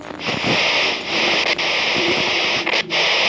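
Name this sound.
hiss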